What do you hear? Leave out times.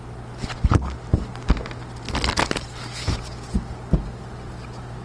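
Oracle cards being shuffled and handled.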